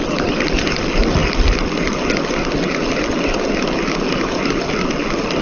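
Ultralight spinning reel being cranked to retrieve a jigged lure, with a soft run of faint ticks over a steady low hiss.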